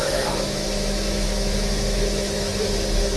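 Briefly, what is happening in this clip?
OKK VC-X500 5-axis machining center running a milling job, with a steady machine hum and a held low tone.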